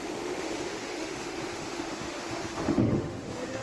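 Muddy floodwater rushing down a street in heavy rain, a dense steady roar of water, with a louder low rumble about three seconds in.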